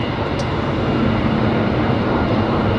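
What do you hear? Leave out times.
Boeing 787-9 Dreamliner's twin turbofan engines on landing approach.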